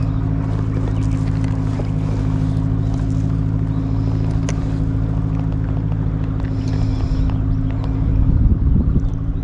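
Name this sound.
boat engine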